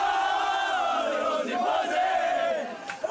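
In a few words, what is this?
chanting crowd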